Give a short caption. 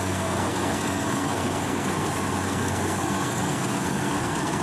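Kubota DC-70 rice combine harvester running steadily at working speed while cutting and threshing rice: an even engine hum under a dense, steady mechanical noise.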